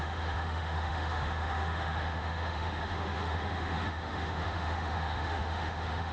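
Old FNM truck's diesel engine running steadily at highway cruising speed, heard from inside the cab: a constant deep hum with road and wind noise over it.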